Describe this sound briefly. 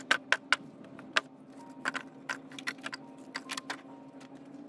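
Wooden boards and flat formwork panels knocking and clattering as they are picked up and dropped onto a pile, in quick irregular clacks. A steady low hum runs underneath.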